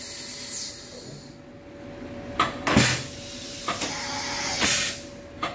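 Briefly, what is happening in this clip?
Machine-shop ambience: a steady hum with scattered knocks and clicks and several bursts of hissing.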